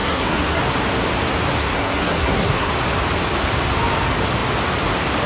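Steady rain falling over a city, an even unbroken hiss.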